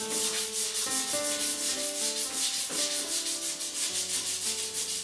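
Sandpaper rubbed back and forth by hand over an undercoated bicycle frame: a scratchy rasping in regular, repeated strokes, smoothing the filler and primer before the frame is painted.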